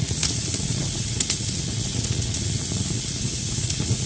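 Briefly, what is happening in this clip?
Damp firewood burning in a fireplace: a steady high hiss as moisture steams out of the logs, with scattered sharp crackles and pops throughout.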